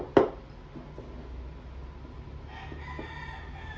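Two sharp knocks of tableware on a wooden table just after the start, then a rooster crowing in one drawn-out call lasting over a second near the end.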